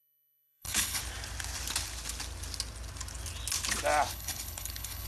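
Silence for about a second, then faint forest ambience with a steady low rumble, a few sharp clicks scattered through it, and a brief vocal sound from a person around the middle.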